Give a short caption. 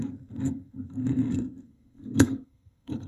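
A small Hot Wheels die-cast toy car rolling back and forth under a finger on a hard tabletop. Its wheels give a low rumble, broken by sharp clicks and knocks as it is set down and pushed.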